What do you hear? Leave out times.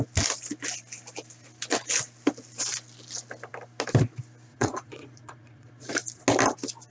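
Cardboard trading-card box being opened and handled by hand: scattered taps, clicks, scrapes and rustles of packaging, over a faint steady low hum.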